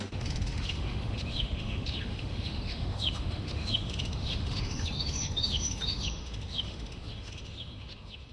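A flock of birds chirping: many short, high calls overlapping one another, some sweeping down in pitch, fading away near the end.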